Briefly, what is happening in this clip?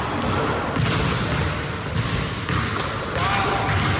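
Basketballs bouncing on a hardwood gym floor.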